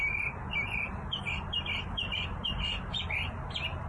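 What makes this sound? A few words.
bird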